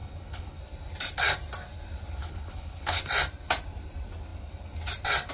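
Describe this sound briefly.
Wood-Mizer BMS250 bandsaw blade sharpener running with a steady low motor hum.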